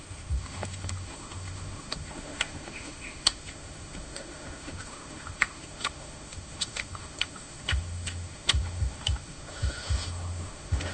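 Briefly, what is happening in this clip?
Eating sounds: chewing and mouth smacks with scattered sharp crunchy clicks from crispy fried shrimp and pork ribs eaten by hand, over a steady high-pitched insect drone.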